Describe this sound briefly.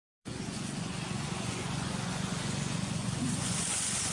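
Steady low motor hum, like a vehicle engine running, under even outdoor background noise.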